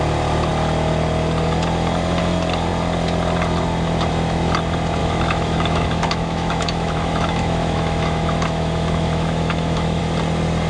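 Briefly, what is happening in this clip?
Polaris RZR 570 side-by-side's single-cylinder engine running while driving a bumpy dirt trail, with occasional knocks and rattles from the machine.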